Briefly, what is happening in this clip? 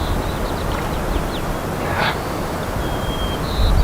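Small bird calling: short, high whistled notes and quick runs of ticking chirps, repeated several times, over a low rumble.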